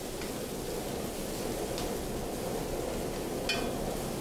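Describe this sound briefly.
Chicken and mushrooms sizzling in oil in a stainless steel wok while being stirred with a wooden spatula.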